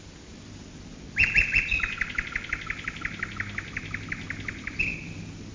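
Common nightingale singing one phrase that starts about a second in: a few loud notes, then a fast run of repeated notes at about six a second, ending near the end on one drawn-out note that fades. Under it runs the steady low drone of bomber engines overhead.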